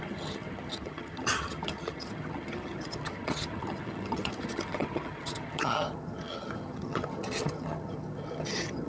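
Scattered small clicks and rubbery scrapes from a hand twisting and tugging a stuck rubber hose off the CVT cooler's metal outlet pipe, with one louder scuff about five and a half seconds in, over a faint steady background hum.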